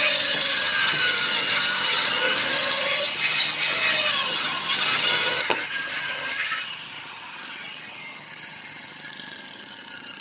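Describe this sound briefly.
Electric circular saw cutting through a wooden formwork board; the motor's whine sags and recovers as the blade bites.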